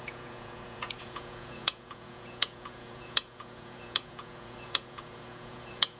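Lampert PUK 5 pulse arc welder firing single pulses, a sharp click about every three quarters of a second from about a second in, each pulse melting silver welding wire into a hole in thin silver sheet. Under it, the steady hum of a dust collector running as a fume extractor.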